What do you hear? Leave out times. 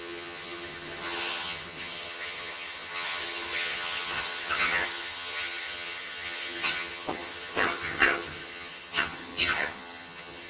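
A spatula stirring and scraping a sizzling onion-and-tomato curry base in a metal pot, with frequent clinks and scrapes of the utensil against the pot.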